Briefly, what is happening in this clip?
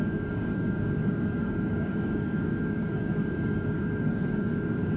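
Cabin noise inside a Boeing 767-300 airliner in flight: a steady jet engine drone and rush of air.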